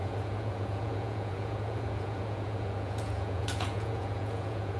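A steady low mechanical hum fills the room, with two brief clicks a little past three seconds in from eating with a utensil at a food container.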